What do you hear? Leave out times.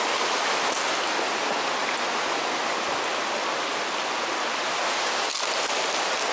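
Steady rush of flowing stream water, broken by a few brief sharp sounds.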